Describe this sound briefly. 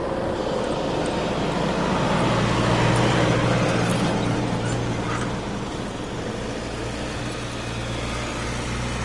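A 4x4 pickup's engine pulling an off-road camping trailer up a soft sand track.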